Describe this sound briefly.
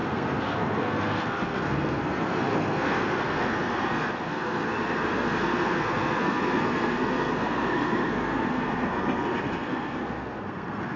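Semi tractors' diesel engines running as tractor-trailers pull slowly away, a steady heavy drone.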